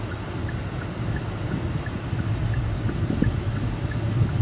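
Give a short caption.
Steady road noise and engine hum inside a moving car's cabin, a low rumble throughout.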